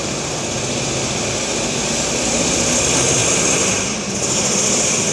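A steady mechanical hum from a small motor or engine. It swells slightly, dips briefly about four seconds in, then runs on steadily.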